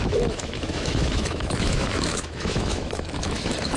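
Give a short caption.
Dry corn leaves and stalks rustling and crackling against a person pushing quickly through a standing cornfield, with footsteps in the dirt row.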